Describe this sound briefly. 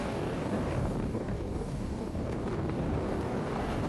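Wind rushing over the on-board camera microphone of a Wot 4 RC model plane in flight, mixed with the plane's motor. It is loud and steady.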